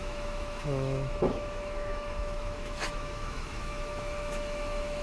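A small machine's motor humming at one steady pitch over background hiss, starting about a second in, with a short voice and a couple of light clicks.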